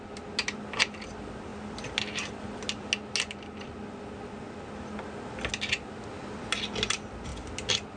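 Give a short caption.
Small metal clicks and taps, irregular and scattered, as a small open-end wrench works the nuts and bolts on a laser engraver's aluminium frame, over a faint steady hum.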